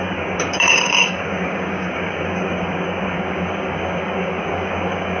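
A metal ladle clinking against a steel pan of sugar syrup as jalebis are put in, the clearest clink ringing briefly about a second in, over a steady low hiss and hum.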